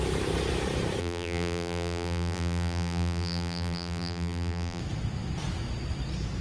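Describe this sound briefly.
A low rumble that slowly fades.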